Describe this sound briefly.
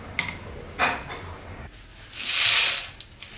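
Scattered clinks and taps of kitchen utensils against a stainless steel pot.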